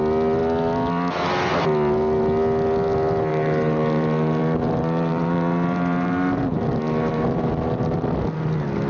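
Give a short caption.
Yamaha YZF-R7's 689 cc parallel-twin engine at speed on track, heard from a camera mounted on the bike.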